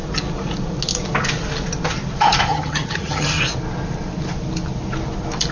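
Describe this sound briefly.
Close-up eating of boiled crawfish: shells cracking and being peeled by hand, with biting, sucking and chewing at the meat and roe. The sounds are scattered clicks and wet smacks.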